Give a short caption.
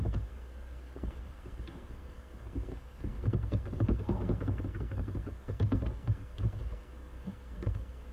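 Computer keyboard typing.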